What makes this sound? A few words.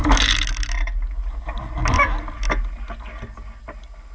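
wind noise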